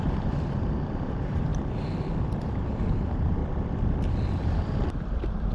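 Wind rumbling steadily on the microphone, with a few faint ticks.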